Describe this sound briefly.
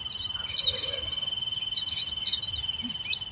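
Male baya weaver calling in a fast, continuous series of short, high chirps, over a steady high trill of crickets.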